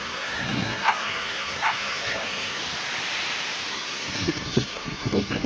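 Footsteps on a dirt trail, a run of dull thuds in the second half, over a steady outdoor hiss. Several short high calls from an animal come in the first half.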